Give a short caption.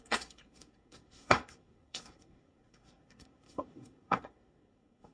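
A tarot deck shuffled by hand.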